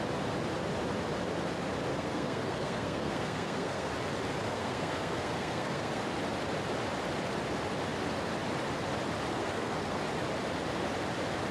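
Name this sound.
river rapids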